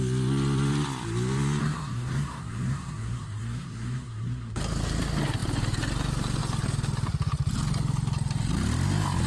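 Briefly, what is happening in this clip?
Quad bike engine revving and accelerating as it is ridden, its pitch rising and falling again and again.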